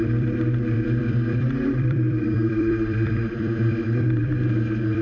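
A DJI F550 hexacopter's electric motors and propellers whirring steadily close to the microphone. The sound is a loud, continuous hum of several held tones that wavers briefly in pitch about one and a half seconds in, as the motors adjust.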